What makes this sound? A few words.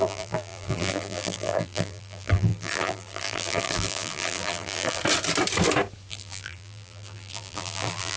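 crinkling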